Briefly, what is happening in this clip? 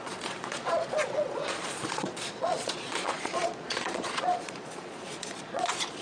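Paper planner pages rustling and clicking as they are pushed back onto a disc-bound planner's rings and smoothed flat by hand: a string of faint light clicks and paper handling sounds.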